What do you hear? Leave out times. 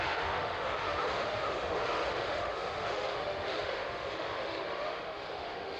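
Airbus A330 jet engines on a landing approach.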